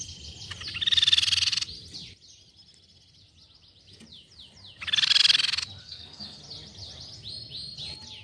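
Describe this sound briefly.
Crescent-chested babbler singing.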